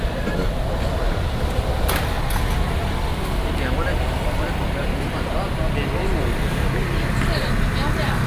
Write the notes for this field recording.
Outside the fishing port, Late night fishing port street, Traffic sound, Seafood Restaurant Vendor, Binaural recordings, Sony PCM D100+ Soundman OKM II